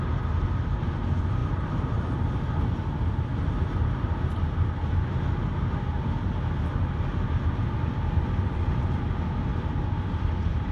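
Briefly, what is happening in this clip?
Steady road noise from a car driving at highway speed.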